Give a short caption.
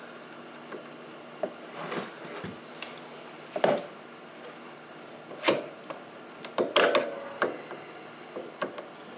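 Scattered metallic knocks and clinks of hand tools against a motorcycle rear shock's lower mounting bolt and linkage as the loosened bolt is pulled out with pliers.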